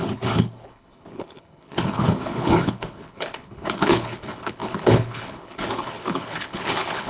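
Cardboard parcel being opened by hand: packing tape slit with a box cutter and torn, the cardboard flaps pulled open, and plastic packing crinkling near the end. Irregular rustling and scraping, with two sharp knocks a little after the middle.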